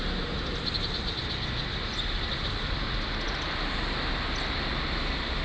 東衛里, Magong City - in front of the temple
In the square, in front of the temple, Traffic Sound, Birds singing
Penghu County, Magong City, 22 October 2014, 07:32